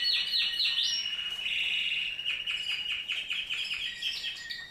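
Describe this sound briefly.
Several Spanish timbrado canaries singing together: fast rolling trills and rapidly repeated notes, one strain running into the next and often two birds overlapping at different pitches.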